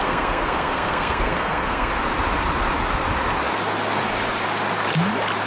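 Steady rushing of a fast mountain river's flowing water. There is one brief sharp sound about five seconds in.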